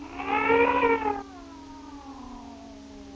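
A drawn-out, meow-like call, about a second long, rising and then falling in pitch, followed by a fainter tone that glides slowly downward. A steady low hum runs underneath.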